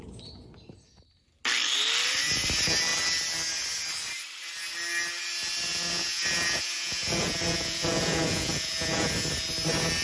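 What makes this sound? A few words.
angle grinder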